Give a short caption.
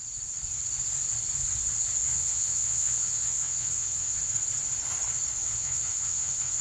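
Norfolk and Western 611, a class J 4-8-4 steam locomotive, working a passenger train in the distance.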